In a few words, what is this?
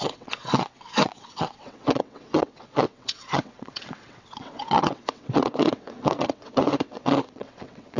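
ice crunching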